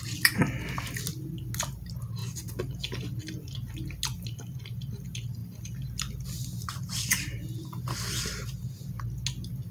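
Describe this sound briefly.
Close-miked chewing of a person eating red beans and rice, with frequent short sharp clicks of the mouth and fork throughout. A steady low hum runs underneath.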